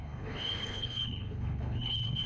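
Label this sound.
whistle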